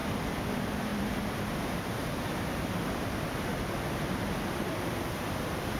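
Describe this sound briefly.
Loud, steady rush of water from a FlowRider wave machine, a thin sheet of water pumped at speed up a padded slope, with no let-up.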